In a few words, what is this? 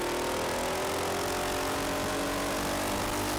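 minibike engine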